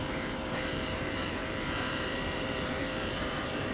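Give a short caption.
Andis 2-speed electric dog grooming clipper running steadily with a constant hum, its blade shearing curly poodle fur on the leg.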